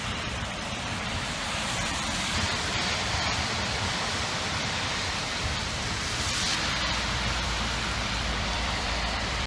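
Heavy rain pouring down steadily, a constant rushing sound with a short dropout near the end.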